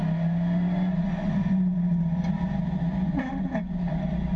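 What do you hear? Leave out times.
LS3 V8 in a third-generation Chevrolet Camaro race car, heard from inside the cabin while racing: the engine's pitch climbs under full throttle and drops back again and again as the driver shifts and lifts for corners.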